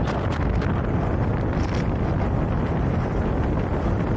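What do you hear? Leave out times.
Wind buffeting the microphone of a camera held out of a moving car's window, mixed with the car's road noise. The noise is steady and heavy in the lows.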